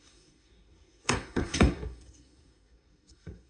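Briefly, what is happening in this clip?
Stainless steel mixer bowl knocking against a granite countertop as sticky dough is scraped out of it by hand.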